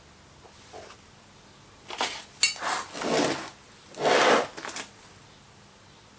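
Small metal moulding tool scraping and cutting through packed greensand to widen the gates of a casting mould, with one sharp metal clink against the flask. There are several short scrapes between about one and a half and four and a half seconds in, and the longest and loudest comes about four seconds in.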